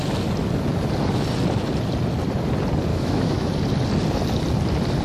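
Wind buffeting the microphone: a steady low rumble that does not let up, over wind-driven choppy water.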